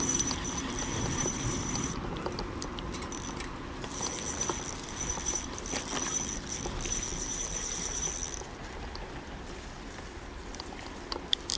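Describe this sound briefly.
Spinning reel whirring in spells as line is cranked in during the fight with a large trout.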